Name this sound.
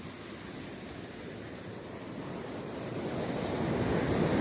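ocean waves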